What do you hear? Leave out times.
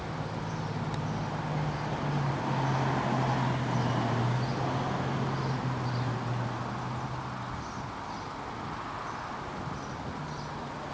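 A motor vehicle's engine hums steadily over road traffic noise.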